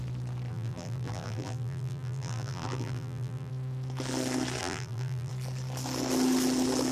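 Riding lawn mower engine running steadily while mowing through dry leaves. Hissing rushes come about halfway through and again near the end, as shredded leaves and dust blow out of the deck.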